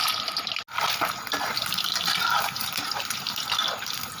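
Hot oil sizzling and crackling around boiled eggs frying in a steel kadhai. The sound cuts out briefly about a second in.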